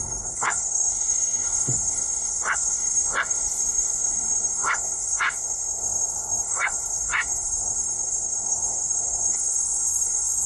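Northern black korhaan (white-quilled bustard) giving short, harsh calls, seven in all and mostly in pairs, over a steady high buzz of insects.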